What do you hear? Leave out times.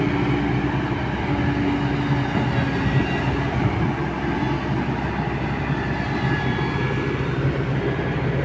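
Kobelco hydraulic excavator's diesel engine running steadily while it digs, with a held tone over the engine note.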